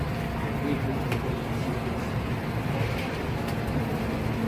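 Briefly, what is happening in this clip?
Steady low rushing hum of laboratory ventilation running, with a few faint clicks from handling the pipette and the bottle.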